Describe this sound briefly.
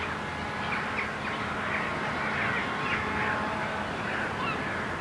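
Many birds calling repeatedly over the low, steady drone of a John Deere tractor's diesel engine as it tows a loaded slurry tanker.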